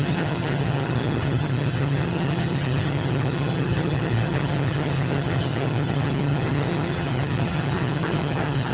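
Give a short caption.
An R142 subway car running at speed through a tunnel, heard from inside the car.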